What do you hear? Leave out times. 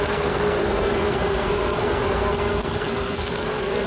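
Honey bees humming in an open hive: a continuous, steady drone on one pitch.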